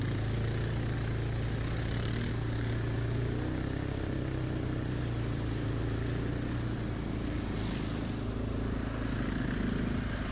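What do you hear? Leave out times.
Suzuki KingQuad 700 ATV's single-cylinder engine running under way, its note rising and falling with the throttle, with mud and water splashing under the tyres through the puddles.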